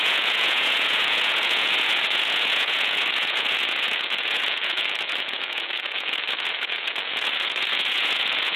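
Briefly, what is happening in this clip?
Strings of firecrackers going off en masse in a dense, unbroken crackle of countless small bangs, loud and steady throughout.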